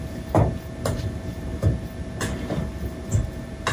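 Spoon stirring stiff bread dough in a stainless steel mixing bowl, giving a handful of faint, irregular clicks and knocks against the bowl. The dough is getting harder to stir as the flour is worked in.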